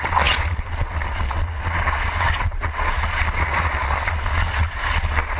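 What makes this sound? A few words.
surf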